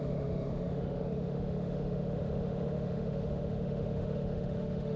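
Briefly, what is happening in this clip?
Motorcycle engine running steadily at cruising speed, mixed with wind and road noise.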